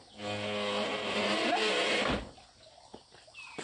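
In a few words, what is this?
sliding door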